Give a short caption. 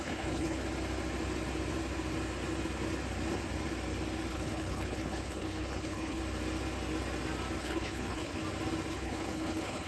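Pramac Ducati Desmosedici MotoGP bike's 1000 cc V4 engine idling steadily.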